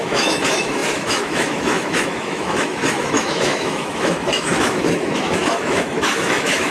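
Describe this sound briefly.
A goods train of loaded open freight wagons rolling past close by: a steady rumble of steel wheels on rail, broken by frequent irregular clacks as the wheels pass over rail joints.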